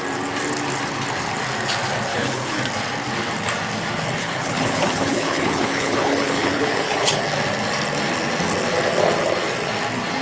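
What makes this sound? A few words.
vehicle engine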